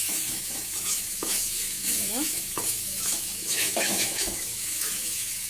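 Chicken pieces in browning pepper masala sizzling in oil in a metal kadai while a metal spoon stirs and scrapes them round the pan in repeated strokes, the dry-roasting stage on a high flame.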